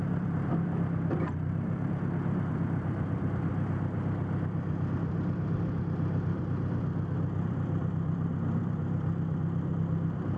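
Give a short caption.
Ford 800 tractor's four-cylinder engine idling steadily.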